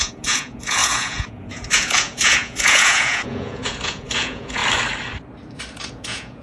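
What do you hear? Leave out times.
The facepalm meme clip's soundtrack played back through a succession of small phone and tablet speakers.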